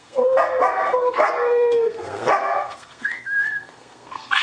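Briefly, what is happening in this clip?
Dogs whining and yipping.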